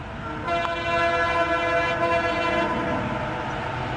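Dhaka Metro Rail train's horn: one steady, several-toned blast starting about a second in, lasting roughly two seconds and then fading, over steady background noise.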